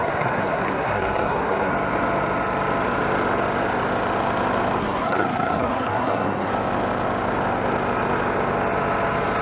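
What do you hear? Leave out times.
Duromax MX4500 generator's single-cylinder engine running on propane under load from a pancake air compressor, with a low, fast chugging from the compressor pump.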